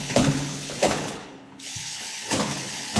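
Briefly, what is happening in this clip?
Drywall screw gun running with a steady whine and driving screws through gypsum board into metal studs, with repeated sharp clicks as each screw is set. The motor drops out briefly a few times between screws.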